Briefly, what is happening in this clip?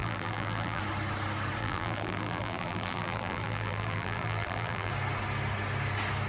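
A steady low hum with a light background hiss.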